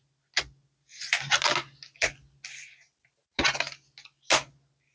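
Tarot cards being shuffled by hand: a series of sharp card snaps and slaps, with a quick flurry about a second in and single snaps spaced out after it.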